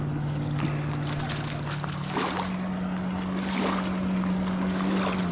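A motorboat engine running steadily: a low hum at a constant pitch that steps up a little about two and a half seconds in. Faint scattered clicks and rustles sit over it.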